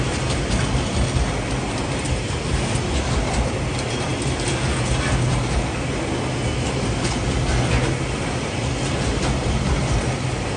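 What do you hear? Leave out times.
A freight train's log-loaded wagons rolling past at close range: a steady rumble of steel wheels on the rails, with frequent clicks and clanks throughout.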